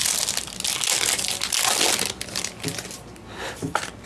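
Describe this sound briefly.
Panini Select basketball cards handled and flipped through by hand.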